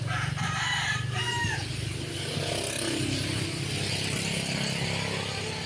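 A rooster crowing about half a second in, over a low steady hum.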